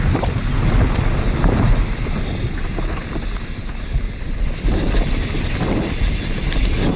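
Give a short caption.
YT Capra enduro mountain bike descending a dirt trail at speed: tyres rolling over loose dirt with frequent rattles and knocks from the bike over bumps. Wind rumbles on the microphone.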